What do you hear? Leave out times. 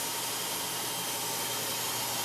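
Steady running noise of shop machinery: an even hiss over a low hum.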